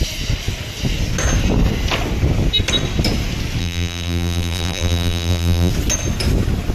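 Street ambience: a steady low rumble with scattered knocks and clicks and a few brief high chirps.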